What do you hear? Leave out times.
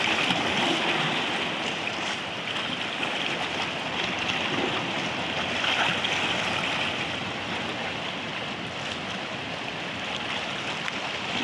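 Small sea waves washing over rocks and shallows.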